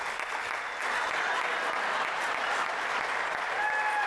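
Audience applauding: many hands clapping in a dense, steady patter, with a brief steady high tone heard through it near the end.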